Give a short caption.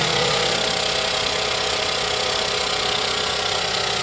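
Small Honda E40 portable generator engine running, its pitch dropping in two steps as it slows.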